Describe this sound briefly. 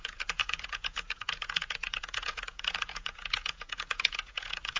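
Continuous normal-speed typing on an Archon AK87 hot-swap mechanical keyboard with unlubed Everglide Red 67g linear switches fitted with switch films and white PBT keycaps: a dense, steady stream of keystroke clacks.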